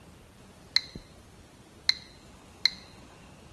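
GQ GMC-300E Plus Geiger counter clicking on detected counts: three short, sharp clicks at uneven spacing, roughly a second apart. Each click is one detected particle, and the slow rate shows only a little radiation from the Fiestaware plate getting through the cereal box.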